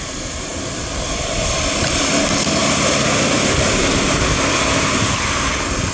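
Morris Minor Traveller driving past: the small four-cylinder engine and tyre noise swell to a peak about four seconds in, then fade as it moves away.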